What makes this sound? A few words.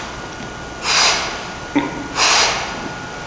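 body slapping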